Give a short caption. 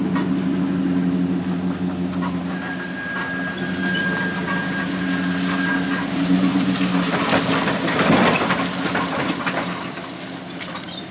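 Pickup truck engine running steadily.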